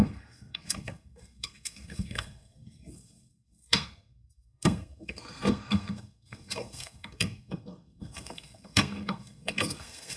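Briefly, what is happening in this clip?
Steel pin punch working the cocking-lever pins out of an FX Impact M3 air rifle's receiver by hand.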